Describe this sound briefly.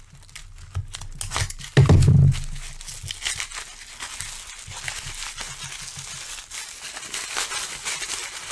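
Bubble wrap crinkling and crackling as it is crumpled and pulled open by hand to unwrap a small die-cast model car.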